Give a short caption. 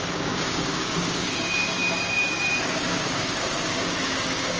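RG-56120E plastic granulator running steadily under load, its rotor grinding PP pallet plastic into flakes: a loud, dense, unbroken machine noise over a steady low hum.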